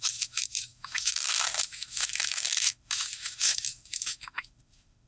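A 1990 Score hockey card pack's wrapper being torn open and crinkled by hand, in a run of short crackling bursts that stop after about four and a half seconds.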